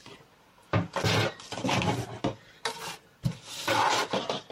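Sheets of card and paper being slid and set down on a cutting mat: a few short bursts of rustling and scraping, with a light tap about two and a half seconds in.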